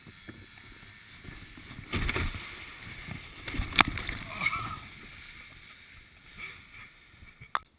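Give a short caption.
Plastic kayak hull sliding and scraping over snow.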